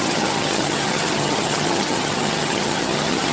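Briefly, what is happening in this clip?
Heavy rain falling in a steady, dense downpour, with water pouring off roof edges onto the paved ground.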